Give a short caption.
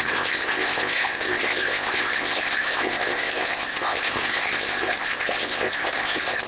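Steady rushing of running water, like a stream.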